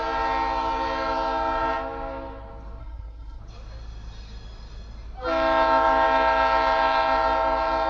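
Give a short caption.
Locomotive air horn on an EMD GP38-2 sounding two long blasts, each a chord of several steady notes.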